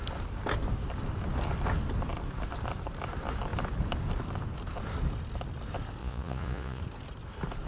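Mountain bike rolling over a rough trail: a steady low rumble from the tyres and frame, with many small rattles and knocks from the bike as it goes over bumps.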